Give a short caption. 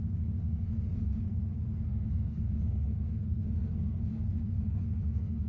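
Turbocharged, FiTech fuel-injected engine running on E85, idling steadily at about 1,000 rpm while still cold, heard from inside the car.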